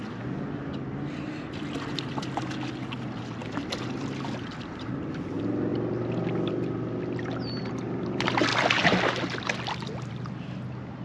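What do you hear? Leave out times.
Hooked fish being fought to a kayak.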